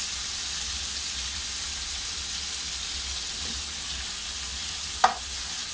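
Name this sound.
frying beef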